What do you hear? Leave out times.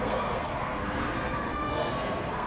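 Large indoor arena crowd talking all at once: a steady hubbub of many overlapping voices.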